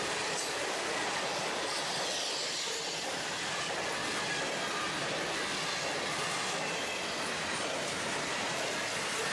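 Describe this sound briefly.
Florida East Coast Railway freight train of autorack and double-stack container cars rolling past at close range: a steady, loud rattle and rumble of steel wheels on rail, with a faint wavering wheel squeal.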